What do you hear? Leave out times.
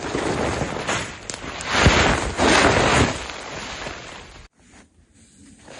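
A Särmä thermal cloak's fabric rustling and flapping as it is pulled down and shaken out to knock the snow off it.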